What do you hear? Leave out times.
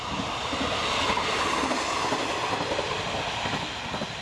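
Chizu Express HOT3500 series diesel railcar running past.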